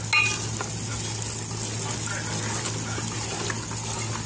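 Metal ladle stirring mutton stew in a metal pot while the contents sizzle steadily. One sharp clink of ladle against pot, which rings briefly, comes about a third of a second in, with a few lighter scrapes after.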